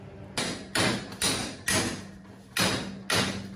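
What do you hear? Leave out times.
Metalwork on a steel tube frame: rapid hand-hammer taps on a steel mount.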